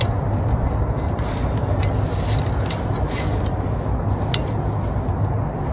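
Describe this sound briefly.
Light scrapes and small clicks of hands handling electrical wire and tape at a metal outlet box.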